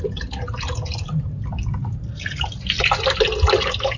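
Liquid dripping and trickling from hands squeezing soaked malt (yeotgireum) into a plastic basin, with wet splashing that is loudest about three seconds in.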